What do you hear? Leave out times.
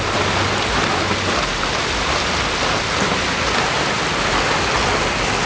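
A steady, even hiss.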